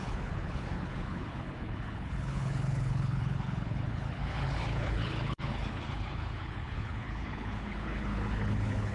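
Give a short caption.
Road traffic on a two-lane road.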